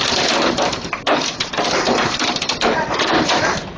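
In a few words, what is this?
hail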